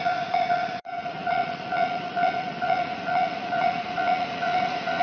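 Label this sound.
level crossing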